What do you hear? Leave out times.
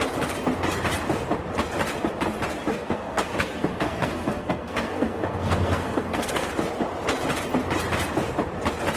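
Train wheels running over rail joints in a steady, rapid clickety-clack, the sound of a passenger train moving along the track.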